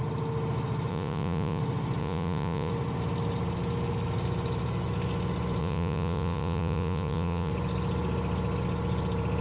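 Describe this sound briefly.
Nissan Diesel KL-UA452MAN city bus diesel engine pulling away, heard from inside the bus.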